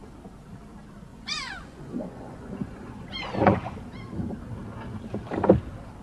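An animal calling: several short, high cries that fall in pitch, spread across the pause, with two brief knocks about midway and near the end.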